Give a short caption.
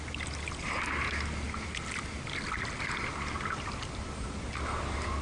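Stand-up paddleboard paddle strokes in calm water.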